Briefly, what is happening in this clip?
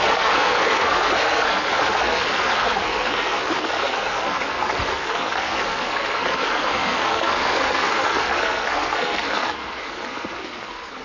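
Steady rushing, splashing water of a pool's raised spa spilling over into the pool.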